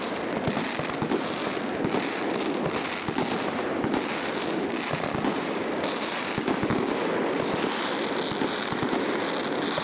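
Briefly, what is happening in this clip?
Aerial display fireworks going off: a few separate shell bursts.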